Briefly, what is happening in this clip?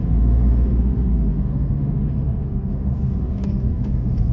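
Car being driven on city streets, heard from inside the cabin: a steady low rumble of engine and road, with the engine note rising and falling several times as the car speeds up and slows.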